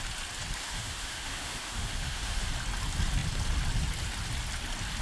loading... - dead sea
hot springs in the dead sea